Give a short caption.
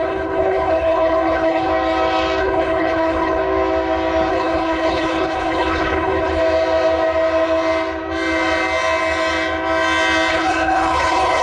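CSX freight locomotive's air horn sounding a chord almost without a break as the train approaches the grade crossing.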